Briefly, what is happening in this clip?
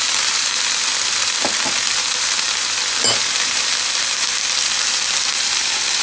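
Onion slices frying in a nonstick pan with a steady, light sizzle.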